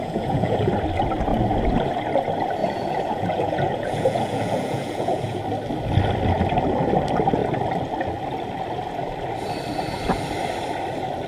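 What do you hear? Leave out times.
Muffled underwater rushing and gurgling heard through a GoPro's waterproof housing on a scuba dive.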